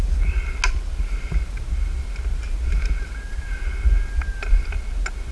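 Wind buffeting the microphone of a helmet-mounted camera high in a tree, as a low, uneven rumble. Scattered light clicks and knocks come through, the sharpest about half a second in.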